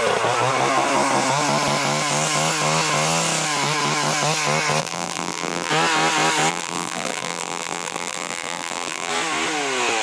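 Chainsaw running flat out, its pitch wavering up and down in a fast, regular pattern, then beginning to wind down in a falling whine near the end.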